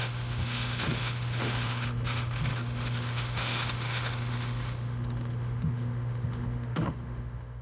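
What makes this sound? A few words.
plastic bag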